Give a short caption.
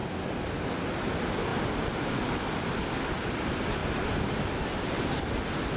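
Surf washing onto a beach, with wind buffeting the microphone.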